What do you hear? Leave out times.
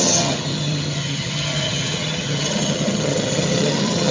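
Small 150cc motorcycle engines revving up and down as the bikes lap a tight track. The pitch rises and falls over and over as they accelerate out of the corners and close off for the next, and grows louder as a bike passes close.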